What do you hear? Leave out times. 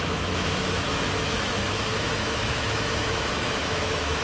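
2015 Ford Explorer's 3.5-litre naturally aspirated V6 idling steadily, heard from beneath the vehicle at the exhaust.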